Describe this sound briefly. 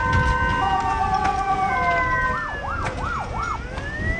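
A siren wailing.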